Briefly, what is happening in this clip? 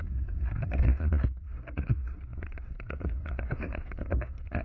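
Wind buffeting the microphone over the rush and splash of water along the hulls of a NACRA 5.0 beach catamaran under sail.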